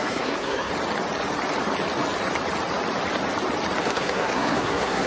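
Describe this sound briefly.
Steady rain falling on a wet, puddled surface: an even, unbroken hiss of drops that never changes in strength.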